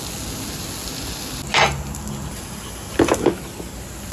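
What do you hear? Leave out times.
Plastic lid of a MOZ electric waffle maker being handled and shut, giving sharp clunks and clicks.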